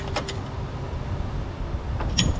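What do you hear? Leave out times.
Scattered light clicks and clinks at irregular spacing as hands handle a hose and the bolted catch can bracket in the engine bay, over a low rumble.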